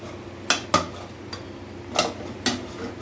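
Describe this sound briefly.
Metal potato masher clinking against a metal pot while mashing soft cooked vegetables: a few sharp, irregular knocks over a steady low hum.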